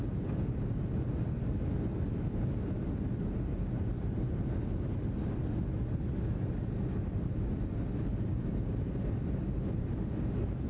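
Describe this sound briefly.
Boeing 737-700 cabin noise heard from over the wing: the CFM56 turbofans running and the airliner rolling on the ground, a steady deep rumble.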